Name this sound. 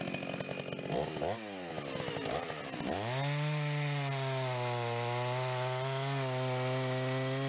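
chainsaw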